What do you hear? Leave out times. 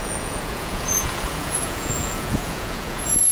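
City street traffic: a steady rumble of passing yellow taxis and a double-decker tour bus.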